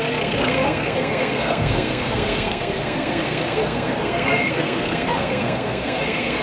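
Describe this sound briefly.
Street crowd chatter over a steady low rumble, with a few higher voices or calls rising above it.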